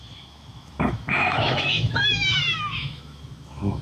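Children yelling: a loud, high-pitched shout starting about a second in and lasting about two seconds, its pitch sliding downward near the end.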